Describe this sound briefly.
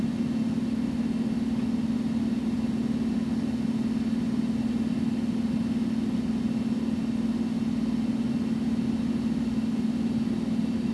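A steady low hum that holds one pitch without change.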